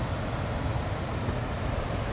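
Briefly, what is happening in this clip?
Steady rushing of a river with rapids and a waterfall, with a low wind rumble on the microphone.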